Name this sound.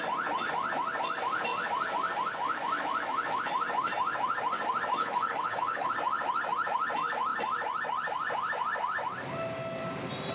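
siren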